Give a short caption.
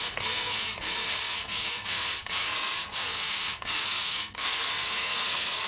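CO2 laser cutter cutting 4 mm wood.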